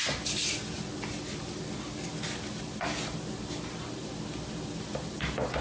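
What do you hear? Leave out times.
A wooden rolling pin rolls dough on a floured wooden board while hands press the dough flat, giving rubbing and scraping strokes. A few light knocks come from the pin and hands on the board.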